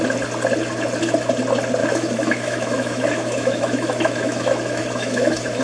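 Air bubbling and water churning in an acclimation bucket aerated by an airstone: a steady, busy bubbling with a constant low hum underneath.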